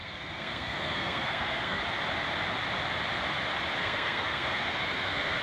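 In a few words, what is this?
creek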